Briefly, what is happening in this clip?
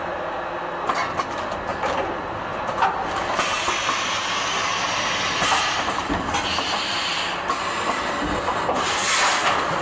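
Automatic bag-packing machine running: steady mechanical clatter.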